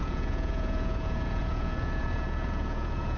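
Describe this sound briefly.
Helicopter engine and rotor noise heard from inside the cabin in flight: a steady drone with a low rumble and a few steady whining tones.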